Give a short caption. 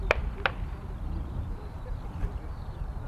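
Gunfire from a nearby gun club: about seven sharp cracks at irregular intervals, two of them coming in quick pairs, over a steady low rumble.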